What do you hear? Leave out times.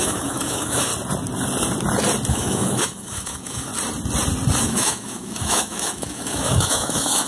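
Footsteps crunching through dry fallen leaves, an irregular run of crackling and rustling with sharper snaps now and then.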